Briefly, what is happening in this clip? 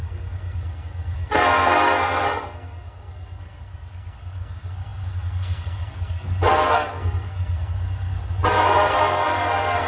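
A BNSF diesel locomotive sounds its multi-chime air horn over the steady rumble of the approaching train's engines. The horn comes in four blasts: long, shorter, short, and a final long one, the pattern of the grade-crossing warning.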